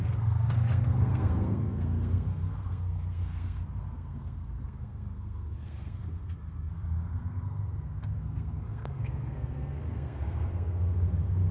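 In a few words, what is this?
truck engine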